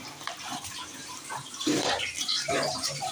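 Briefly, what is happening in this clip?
A metal spoon stirring and scooping through kadhi in a plate: soft wet sloshing with a few short clicks of the spoon against the plate.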